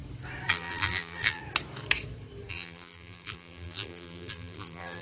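Metal spoon clinking and scraping against a plate while scooping rice, a quick run of sharp clicks between about a half and two and a half seconds in, then a few scattered taps.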